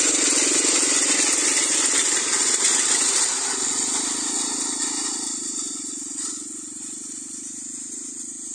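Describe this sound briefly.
Small petrol engine of a tracked brush-cutter machine running steadily as it drives along.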